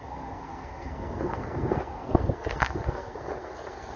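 Wind buffeting the microphone over steady outdoor background noise, with a few soft knocks about two to three seconds in.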